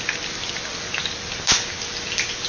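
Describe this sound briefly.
Mustard seeds in hot oil in an earthenware pot, sizzling faintly with scattered small pops as they start to splutter.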